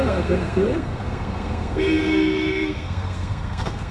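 Motorcycle engine running at low speed, with a steady low rumble. About two seconds in, a vehicle horn sounds once, a flat steady tone lasting about a second.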